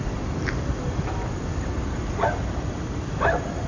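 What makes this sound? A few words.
animal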